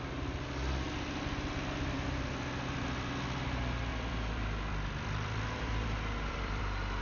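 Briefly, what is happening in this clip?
A motor vehicle's engine running steadily, its low hum shifting slightly in pitch now and then.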